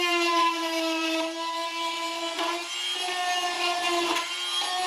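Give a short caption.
An electric heat gun blows with a steady hiss and hum.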